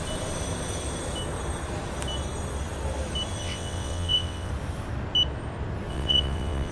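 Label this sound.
dosimeter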